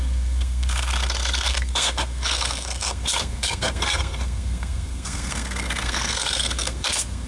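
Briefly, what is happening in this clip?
Large scissors snipping into cardstock along score lines: a series of short cuts with sharp clicks and papery scraping as the card is handled.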